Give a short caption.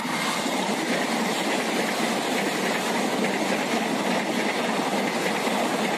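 Red-and-white electric commuter train passing close by, its wheels running over the rails.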